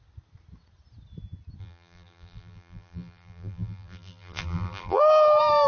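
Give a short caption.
Wind rumbling on the microphone.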